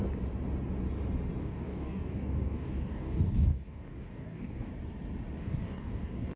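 Road and engine rumble of a moving car heard from inside the cabin, a steady low noise. About three and a half seconds in there is a low thump, after which the rumble is a little quieter, and the sound cuts out briefly near the end.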